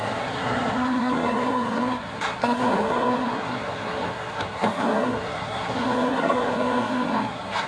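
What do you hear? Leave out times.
Large diesel engine of an eight-wheeled off-road trial truck working hard under load.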